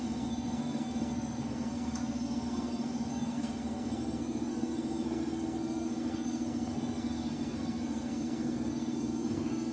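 Samsung WF80F5E0W2W front-loading washing machine spinning its drum in the final spin: a steady motor hum, with a second, slightly higher tone coming in about four seconds in.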